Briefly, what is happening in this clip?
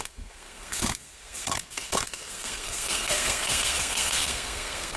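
Airsoft guns firing in single shots.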